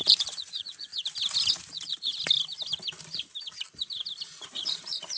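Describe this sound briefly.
A brood of baby chicks peeping nonstop: a rapid, overlapping run of short, high, falling peeps.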